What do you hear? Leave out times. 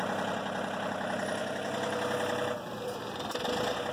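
John Deere 4105's 41 hp Yanmar diesel engine running with the rear PTO engaged.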